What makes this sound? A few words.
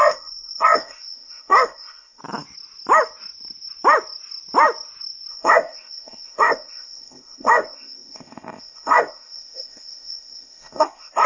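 dog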